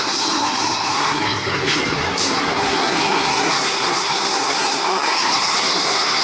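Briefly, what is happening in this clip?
Continental Tire SportsCar Challenge race cars running past in a pack, many engines overlapping and each rising and falling in pitch as they accelerate and shift, the field getting back up to speed on a restart after a caution.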